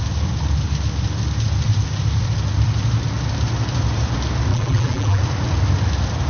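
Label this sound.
grill sizzle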